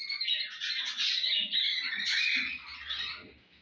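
A roomful of caged pet birds (budgerigars, finches, cockatiels) chirping and chattering together in a dense, overlapping chorus that thins out about three and a half seconds in.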